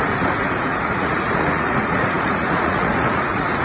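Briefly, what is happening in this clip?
Oxy-fuel cutting torch on a CNC plate-cutting machine, its oxygen jet blowing through steel plate with a steady rushing noise.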